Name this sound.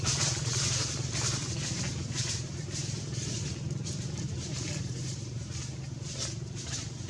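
vehicle engine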